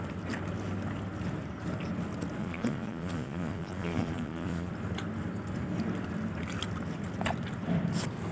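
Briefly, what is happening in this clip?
Puppies eating small scraps of food off a concrete floor: faint, irregular crunching, licking and snuffling clicks.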